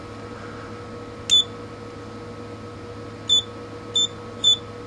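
Klein Tools MM500 multimeter beeping as its buttons are pressed: four short high beeps, one about one and a half seconds in and three close together near the end. A steady low electrical hum runs underneath.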